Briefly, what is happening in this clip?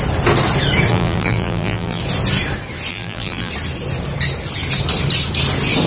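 A colony of Fischer's lovebirds chattering with many quick, high-pitched chirps and squeaks, mixed with light clinks and rattles as a wire-mesh aviary door is opened and someone climbs inside.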